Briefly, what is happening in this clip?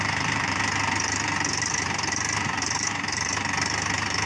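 Mahindra Yuvo Tech+ 585 DI tractor's diesel engine running steadily as the tractor drives through the paddy field.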